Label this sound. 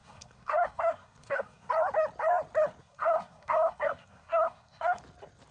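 dog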